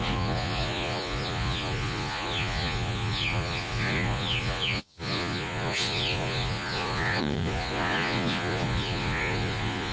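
Birds chirping: many short, quick falling chirps overlapping, over faint outdoor background noise. The sound cuts out completely for a moment about four and a half seconds in.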